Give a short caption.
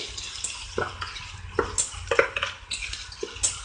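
Wooden spatula stirring and scraping roasting toor dal and grated coconut around a nonstick kadai.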